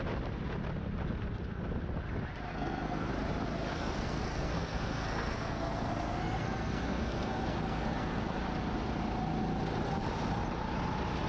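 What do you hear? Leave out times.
Rental go-kart engine running at racing speed, its pitch wavering up and down through the corners over a heavy rumble of wind and road noise.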